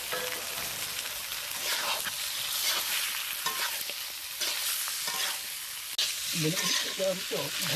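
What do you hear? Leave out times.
Duck meat frying in hot oil in a metal kadai, sizzling, while a metal spatula stirs and scrapes against the pan with repeated strokes.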